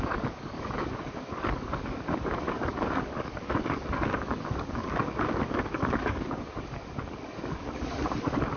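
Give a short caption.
Wind gusting on the microphone over the steady rumble of a narrow-gauge passenger train rolling along the track, heard from outside an open car.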